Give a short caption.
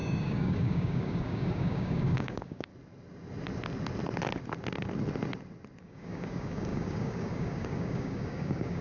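Steady road and wind noise in a moving car driving through a sandstorm, with a heavy low rumble.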